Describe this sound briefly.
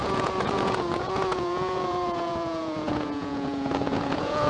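2009 BMW S1000RR's inline-four engine at race pace.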